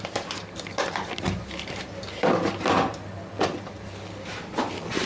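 Kitchen handling sounds: a small spoon clicking and tapping against spice containers and a lidded container being handled, a run of separate knocks, the two loudest about two and two and a half seconds in.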